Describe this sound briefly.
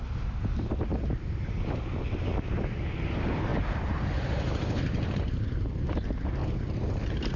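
Wind buffeting the microphone of a camera on a moving bicycle, a steady low rumble, with road and traffic noise under it.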